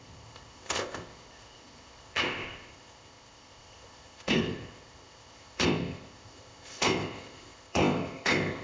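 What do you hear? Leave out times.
A series of hard bangs, each with a short echoing ring: a few faint knocks.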